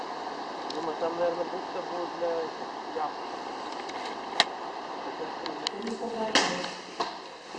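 Steady outdoor noise with people's voices faintly in the background and a few sharp clicks.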